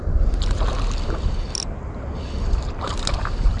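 Water splashing and sloshing as a small hooked bass thrashes near the surface while being reeled in.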